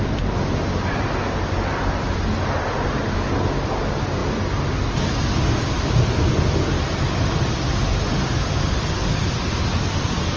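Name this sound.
pressure washer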